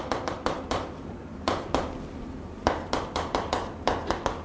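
Chalk tapping and scraping on a blackboard as words are written: quick runs of sharp taps, with two short pauses, the longer one about two seconds in.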